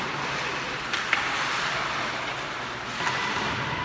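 Ice hockey play on a rink: a steady scraping hiss of skates on the ice, with two sharp clicks about a second in.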